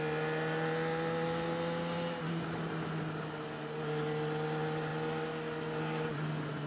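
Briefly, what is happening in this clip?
Yamaha XJ6's inline-four engine running while riding, its pitch rising and falling several times as the revs change, with a few sudden drops.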